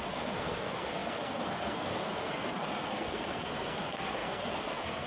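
Steady rush of water churning out of a salmon hatchery's concrete outflow into a pool.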